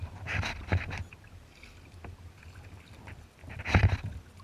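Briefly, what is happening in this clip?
Kayak paddle strokes splashing and dipping in the water.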